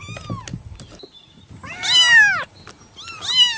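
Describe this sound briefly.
Kittens mewing over and over.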